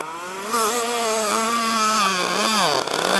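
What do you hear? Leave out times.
Mini bike's small engine running, fading in from far off and growing steadily louder as it approaches, its pitch rising and falling with the throttle.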